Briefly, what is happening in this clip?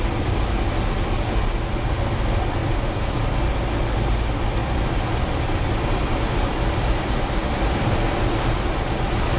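Steady engine and tyre noise of a car driving at highway speed, heard from inside the cabin.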